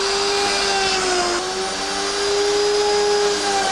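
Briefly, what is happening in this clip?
Electric plunge router running at high speed with a steady whine, its pitch sagging briefly several times as the bit bites into the wood and the motor takes load.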